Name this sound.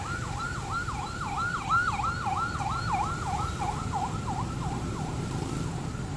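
siren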